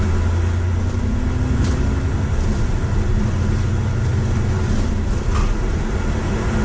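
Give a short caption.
Bus engine and road noise heard inside the cabin of a moving double-decker: a steady low drone, with the engine note rising and dropping a few times as it pulls away and changes gear.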